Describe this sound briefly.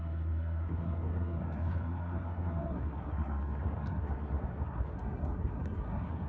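Steady low road and engine rumble inside a car following a fire engine.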